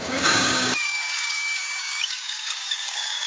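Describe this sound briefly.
7-Eleven self-serve smoothie machine blending a frozen smoothie in its cup.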